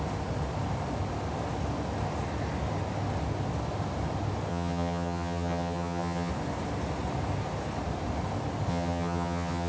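Steady low background rumble with no distinct events, like distant traffic or ventilation noise.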